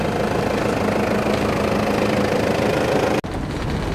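A 4WD's engine idling steadily. About three seconds in it cuts abruptly to the low rumble of the vehicle driving, heard from inside the cabin.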